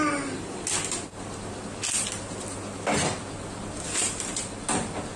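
Aluminium foil cups being set down one after another on a paper-lined baking tray: light knocks and crinkles about once a second, the loudest about two and a half seconds in. A short falling tone sounds at the very start.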